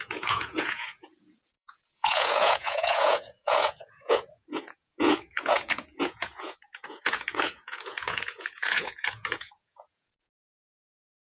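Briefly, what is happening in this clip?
Close-miked biting and chewing of a crunchy rolled stick snack.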